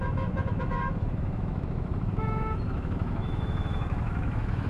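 Motorcycle engine running with road and wind rumble while riding in traffic. Vehicle horns honk in the first second and again briefly about two and a half seconds in.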